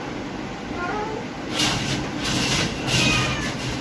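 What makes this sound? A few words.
cat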